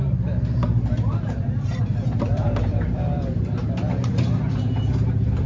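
A cleaver chops stingray flesh on a wooden block with several sharp knocks. Under it runs a steady low engine hum, with voices talking in the background.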